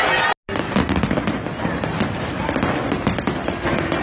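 A shouting crowd for about half a second, then a brief cut-out, then aerial fireworks going off in quick, irregular bangs and crackles.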